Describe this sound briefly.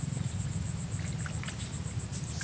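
Insects chirping in a steady, high-pitched, pulsing chorus over a low steady rumble.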